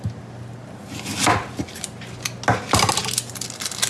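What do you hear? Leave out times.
Kitchen knife cutting an onion into chunks on a cutting board.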